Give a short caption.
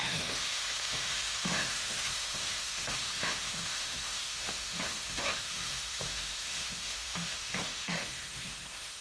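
Diced peppers, peas, pineapple and cooked chicken sizzling in a hot non-stick frying pan while a wooden spoon stirs them, scraping against the pan in repeated strokes.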